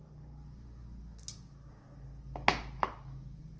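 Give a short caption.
Brass-coloured coins being set down one by one on a hardcover notebook cover.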